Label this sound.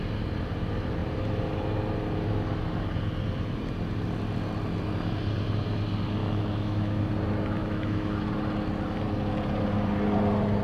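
airplane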